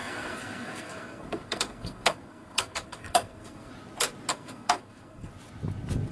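A steady whirring hum fades away, then about a dozen sharp, irregular clicks and taps.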